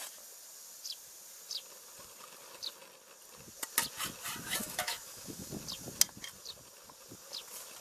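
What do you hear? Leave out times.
Scattered clinks and knocks of an aluminium cooking pot and utensils being handled.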